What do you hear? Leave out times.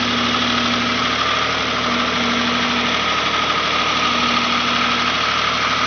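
Engine of a pump set running steadily as it pumps floodwater out.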